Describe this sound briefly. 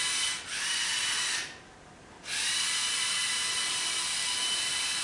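Two Lego EV3 motors driving a long Lego Technic vehicle through a gear reduction: a mechanical whine of motor and gears.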